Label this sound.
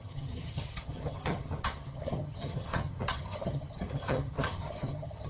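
bubbling fluid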